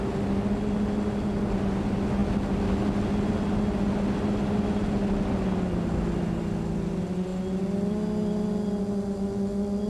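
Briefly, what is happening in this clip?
Quadcopter's electric motors and propellers humming at a steady pitch, heard from the onboard camera with wind rush.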